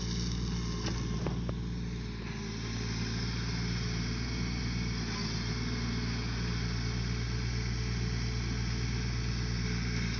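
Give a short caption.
Mahindra 1526 compact tractor's three-cylinder diesel engine running steadily while the tractor drives back and forth grading dirt with its box blade and loader.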